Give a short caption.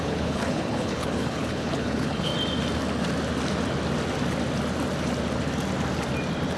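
Motor of a small boat running steadily under way at an even pitch, over a steady rush of water and wind.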